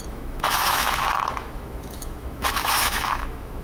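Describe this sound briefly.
Handfuls of small orchid potting stones (nanseok) scooped and dropped by hand into a flowerpot to lay a drainage layer.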